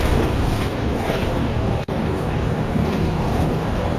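Tour bus engine and road noise heard from inside the passenger cabin, a steady low rumble. The sound cuts out for an instant about two seconds in.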